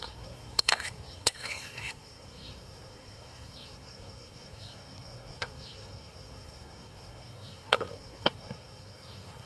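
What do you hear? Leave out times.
Food frying in hot oil in a pot.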